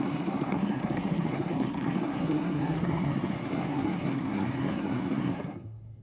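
Combination serger running at steady speed, sewing an eight-thread overlock and chain stitch along a fabric edge while its blade trims it, with a rapid even stitching rhythm. The machine stops suddenly near the end.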